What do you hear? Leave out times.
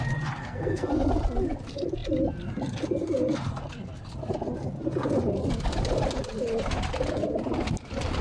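A flock of Pakistani high-flyer pigeons cooing in their loft, many overlapping coos going on without a break.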